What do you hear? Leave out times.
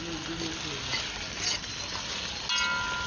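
Chopped vegetables sizzling as they fry in oil in a metal pot, stirred with a fork that scrapes and clicks against the pot.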